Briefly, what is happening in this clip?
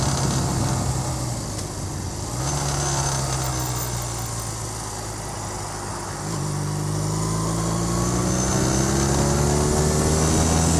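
Cruiser motorcycle engine running under way, heard from the rider's seat with wind rushing over the microphone.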